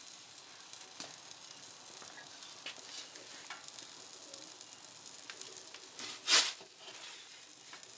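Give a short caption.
Steady hiss and crackle of the wood fire in a rocket stove pizza oven. Over it, a metal pizza peel scrapes and knocks against the stone baking slab several times as it is worked under a pizza that is sticking.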